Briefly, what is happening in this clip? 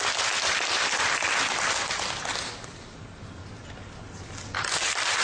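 Audience applauding in two rounds.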